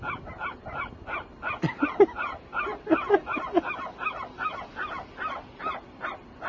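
Gull giving rapid, repeated short harsh calls, about three or four a second without pause, while another gull grips its head to force it to give up a fish.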